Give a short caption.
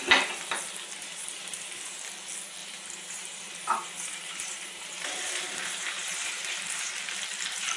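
Hamburg steak patties sizzling in oil in a frying pan.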